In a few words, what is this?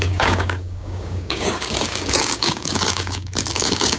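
plastic packaging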